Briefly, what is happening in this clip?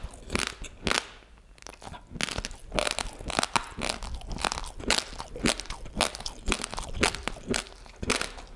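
Raw rice grains crunched and chewed close to the microphone: a fast, dense crackle of dry grains breaking between the teeth that goes on without a break.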